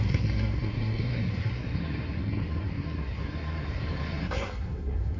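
Tour coach's diesel engine idling with a low rumble. About four and a half seconds in, a multi-tone bus horn starts sounding short notes at changing pitches, in the style of an Indonesian 'telolet' horn.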